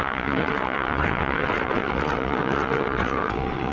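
Airliner engine noise: a steady roar with faint whining tones, easing off slightly near the end, as on a landing approach.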